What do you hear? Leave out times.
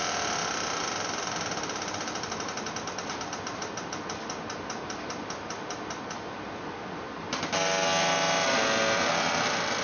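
Pneumatic control valves of a robot arm lifting a 5.0 kg load, clicking rapidly with a hiss of air, in four bursts as the arm moves.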